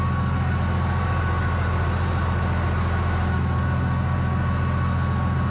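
Ursus C-360 tractor's diesel engine pulling a plough under steady load in first gear, a loud even drone with a thin steady whine above it.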